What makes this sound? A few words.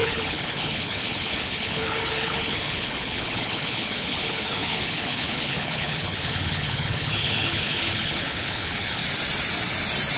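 water spray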